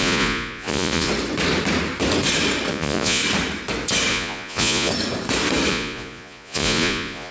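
Boxing gloves punching hanging heavy bags in quick combinations: sharp smacks about two a second, each trailing off in a short rattle and room echo, with a brief pause near the end.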